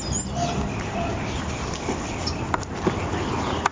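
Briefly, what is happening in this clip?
Small birds chirping in short high sweeps, off and on, over a steady outdoor hiss.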